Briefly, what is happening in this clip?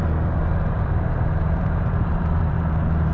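Piston engine and propeller of a high-wing single-engine light aircraft, heard inside the cabin in flight: a loud, steady drone with a deep hum that holds without change.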